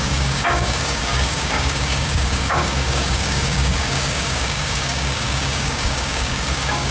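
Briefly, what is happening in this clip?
Chicken, bacon, mushrooms and onions frying with a steady sizzle on a Blackstone steel flat-top griddle, with a few short clicks of a metal spatula against the griddle.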